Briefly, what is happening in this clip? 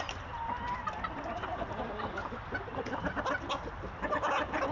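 Chickens.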